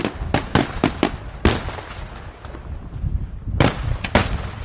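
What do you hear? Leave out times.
Daytime aerial fireworks shells from Senatore Fireworks bursting in the sky. A few sharp single bangs come first.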